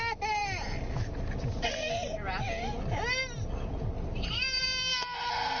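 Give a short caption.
A toddler crying in several long, high-pitched wails, inside a car cabin with a low engine and road rumble underneath.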